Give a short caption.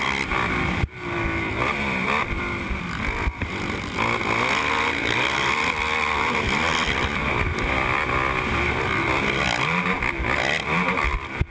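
Onboard sound of a racing sport quad (ATV) engine running hard on a dirt motocross track, the revs rising and falling with the throttle. There are a few brief dips where the throttle is chopped.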